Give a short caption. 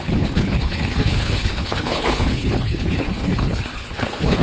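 Trek Fuel EX 8 mountain bike ridden along a trail: wind buffeting the microphone and the tyres rolling over the ground, with short knocks and rattles from bumps now and then.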